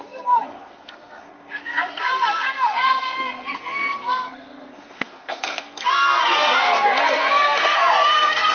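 Many softball players' voices shouting and cheering at once, overlapping chatter that swells to a loud, dense clamour from about five and a half seconds in. A single sharp crack comes just before the swell.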